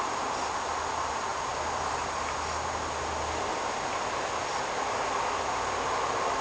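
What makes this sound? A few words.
chirp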